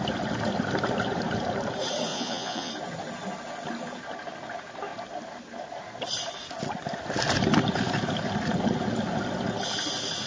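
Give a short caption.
Scuba diver breathing underwater through a regulator.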